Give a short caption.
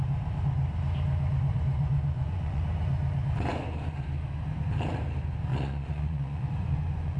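Kawasaki Vulcan Nomad 1700's V-twin engine idling steadily.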